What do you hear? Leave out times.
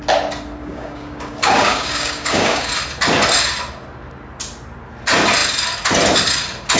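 Echo SRM-2620 two-stroke string trimmer being pull-started from cold.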